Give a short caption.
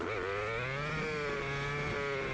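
Motorcycle engine running while riding, its pitch rising and falling with throttle and gear changes.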